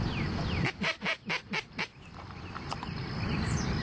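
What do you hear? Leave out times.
Teal duck call blown in two rapid series of about six quacks each.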